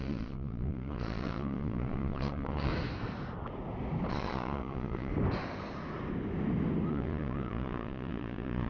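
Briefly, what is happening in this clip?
Wind rumbling on the microphone over rushing, splashing seawater as a surfboard moves through breaking whitewater and along a wave.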